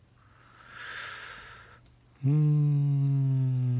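A man's voice: a breathy sigh, then a long, steady hummed groan lasting nearly two seconds, its pitch falling slightly, with no words in it.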